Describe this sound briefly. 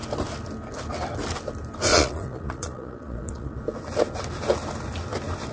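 Close-miked chewing and biting of crispy fried chicken: irregular crunches and mouth clicks throughout, over a faint steady hum.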